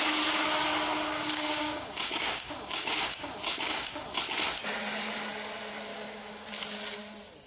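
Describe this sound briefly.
Electric motors and propellers of a foam RC Dornier 228 model on its take-off run, a steady whine with a hiss of prop wash, fading as the plane pulls away.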